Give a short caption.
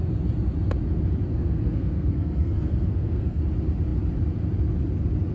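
Steady low rumble inside an Airbus A350-900's cabin near the wing, from its Rolls-Royce Trent XWB engines at climb power shortly after takeoff.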